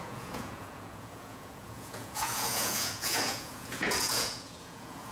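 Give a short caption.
Handling noises on a tabletop: a steel ruler and a sheet of paper being slid and moved, giving three short scraping rustles.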